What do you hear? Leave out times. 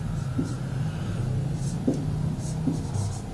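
Marker pen writing on a whiteboard: a string of short, irregular strokes and taps.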